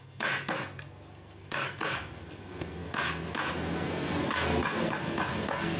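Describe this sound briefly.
Rubber mallet tapping the steel end cap of a CLD racing motorcycle silencer into its sleeve, in quick bursts of two to four sharp blows with short pauses between. This seats the cap back onto the freshly packed glasswool.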